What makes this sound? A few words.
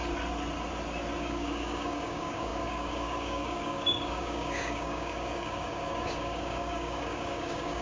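hum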